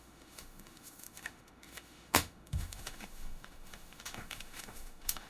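Trading cards being picked up and handled on a rubber mat: a sharp click a little over two seconds in, then a run of light, irregular taps and rustles.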